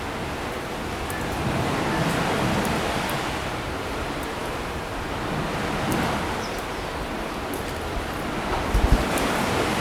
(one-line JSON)
{"title": "Ladder Bay Cave, Toroa Pont, North Shore, Auckland", "date": "2010-09-30 18:00:00", "description": "Field recording taken in a cave on Toroa Point.", "latitude": "-36.70", "longitude": "174.76", "timezone": "Pacific/Auckland"}